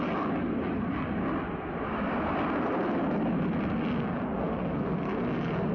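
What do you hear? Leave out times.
Sukhoi Su-27's twin Saturn AL-31F turbofans at high power in flight: loud, steady jet engine noise.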